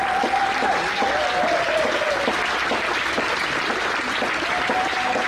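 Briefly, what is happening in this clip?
Audience applauding steadily after a dance performance.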